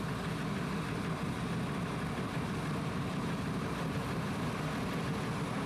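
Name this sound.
combine harvester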